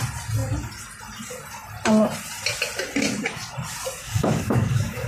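A few sharp clinks and knocks of a glass jar and crockery being handled on a kitchen counter, about four in all, the loudest near the end, with a short murmur of voice about one and a half seconds in.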